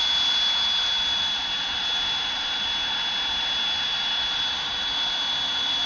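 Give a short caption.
Battery-powered heat gun running steadily, its fan blowing hot air with a high whine over the heat shrink on a crimped 35 mm² battery cable lug.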